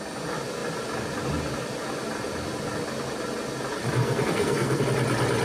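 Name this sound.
milling machine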